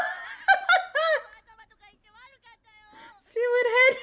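A woman laughing in a few short bursts over the first second and a half, with quieter voices between and another voiced burst near the end.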